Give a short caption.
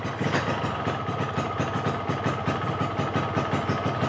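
Cold two-stroke motorcycle engine being kick-started.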